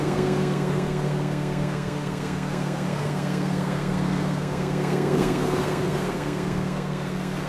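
Ocean surf: waves breaking and washing up the shore as a steady rushing noise.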